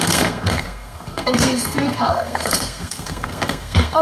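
Colored pencils clattering against each other and against a hard plastic bin lid as they are shuffled around by hand, a quick run of rattling clicks at the start and a single sharper click about one and a half seconds in.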